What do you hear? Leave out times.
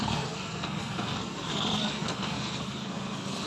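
Nissan Big M pickup's engine running at low speed and revving now and then as it crawls over a rough trail.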